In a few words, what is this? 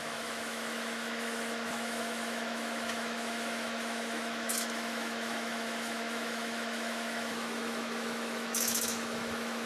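spray can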